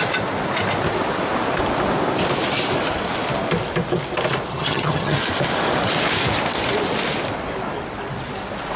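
Nylon wind scoop being handled and pulled down through a boat's deck hatch: fabric rustling with a series of sharp clicks and knocks from its frame and poles, over steady wind and wave noise. A louder rustle swells about five and a half seconds in.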